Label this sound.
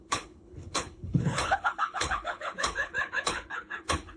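metronome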